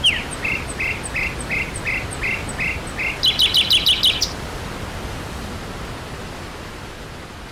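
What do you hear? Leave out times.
Waterfall pouring into a shallow pool, a steady rush of water throughout. A bird calls over it.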